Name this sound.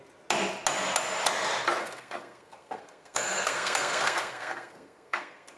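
hammer and chisel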